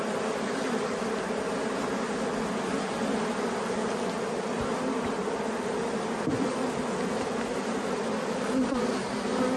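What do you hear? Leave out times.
Honeybees humming steadily from an open Langstroth hive, the drone of many wingbeats.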